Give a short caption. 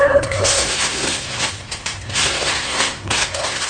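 Aluminium foil crinkling and rustling as hands fold it around a stuffed whole fish, an uneven run of crackles.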